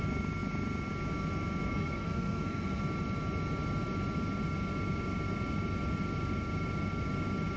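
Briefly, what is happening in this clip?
Helicopter cabin noise in flight: a steady, loud rumble with several constant high-pitched whining tones over it.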